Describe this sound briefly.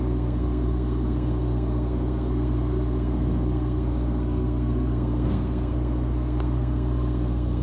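Steady low drone of an idling Sysco diesel tractor-trailer.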